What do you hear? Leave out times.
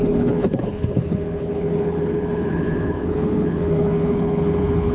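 Takeuchi excavator's diesel engine running steadily close by, with a steady whine over the engine hum, and scattered clanks and knocks as the steel bucket works among broken concrete rubble.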